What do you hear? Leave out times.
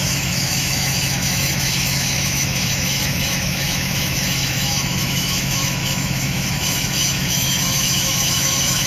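A ferry's diesel engines running in port, heard from the open deck as a steady low drone.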